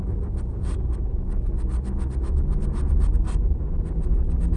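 Paintbrush scratching and dabbing on cotton fabric: a run of quick, irregular scratchy taps as paint is worked on in small touches, over a low steady hum.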